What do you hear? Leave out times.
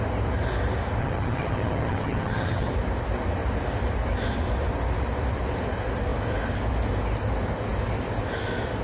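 Steady high-pitched trilling of insects.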